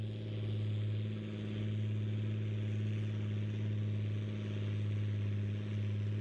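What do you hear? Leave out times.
John Deere 4640's six-cylinder turbo diesel running hard at full load, pulling a weight-transfer sled.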